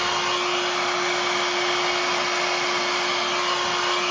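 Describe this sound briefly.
Handheld hair dryer blowing steadily, a rush of air over a constant hum, its tone wavering slightly as it is moved about. It is blowing a puddle of fluid acrylic paint outward across a canvas (the bloom technique).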